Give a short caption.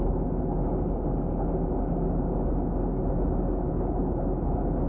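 Cabin running sound of a JR Central 311 series electric train running steadily at speed: the rumble of wheels on rail with a steady hum from its MT61 traction motors and gears.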